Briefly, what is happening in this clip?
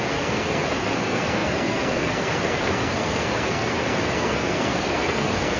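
Rushing river rapids.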